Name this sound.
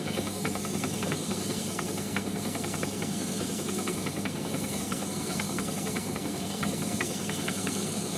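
lathe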